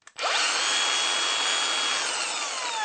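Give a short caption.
Makita 18V cordless angle grinder running with no disc fitted.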